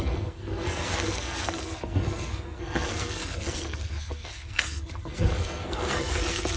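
Slices of gym chalk dusted with Holi powder being crushed, crunching and crumbling with continuous dense crackling.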